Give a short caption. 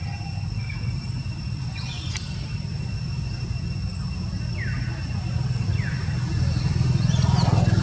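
Outdoor ambience of a steady low rumble and a faint steady high whine.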